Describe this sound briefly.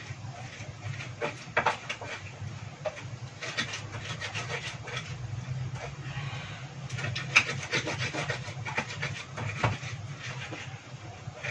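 Pestle grinding spices in a cobek (Indonesian mortar): irregular rubbing and scraping strokes as the spices are worked into a paste.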